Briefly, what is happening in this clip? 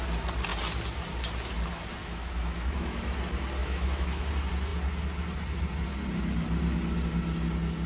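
A steady low machine hum runs throughout.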